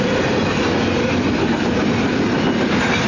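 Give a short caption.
Double-stack intermodal freight cars rolling past close by: a steady heavy rumble and clatter of steel wheels on rail. A thin steady wheel-squeal tone runs under it, and a few brief high screeches cut through now and then.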